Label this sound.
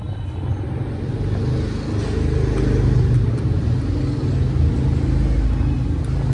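rumble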